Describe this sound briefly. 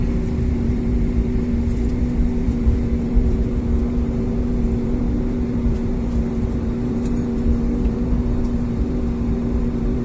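Airliner cabin noise during taxi: a steady hum of the engines with a few constant tones over a low rumble, heard from inside the cabin.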